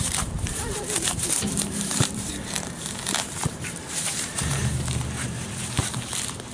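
A digging knife cutting and prying a plug of grassy turf, with roots tearing and soil crackling in many small clicks. Later, gloved hands rake loose dirt out of the hole.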